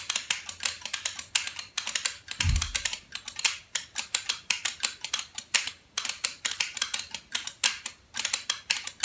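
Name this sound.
relay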